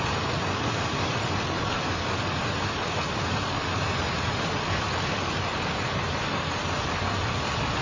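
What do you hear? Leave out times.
Steady vehicle noise: an engine running under an even, loud rushing hiss, with no siren sounding.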